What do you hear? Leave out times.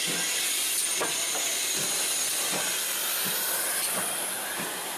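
Steam locomotive GWR No. 6988 Swithland Hall standing and hissing steam steadily.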